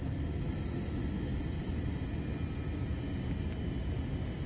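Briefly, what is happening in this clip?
Steady cabin noise of an airplane on its landing approach, heard from inside the cabin: a constant, low-heavy rumble of engines and airflow.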